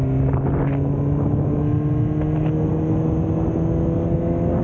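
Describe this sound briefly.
Suzuki GSX-R600's inline-four engine running under way.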